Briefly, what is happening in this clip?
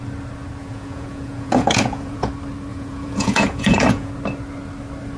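Small items clicking and knocking against each other as they are handled in a storage basket, in a few separate clusters.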